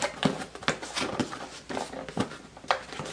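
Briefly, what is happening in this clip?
A small cardboard mailing box being handled and opened by hand: a string of irregular taps, scrapes and rustles of cardboard and paper.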